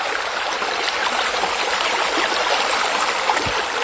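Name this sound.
water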